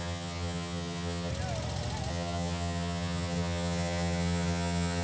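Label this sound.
miniature train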